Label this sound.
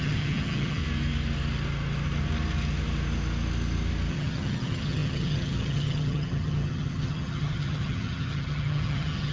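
lawn mower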